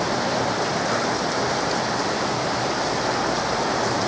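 Heavy rain pouring steadily, an even hiss with no letup.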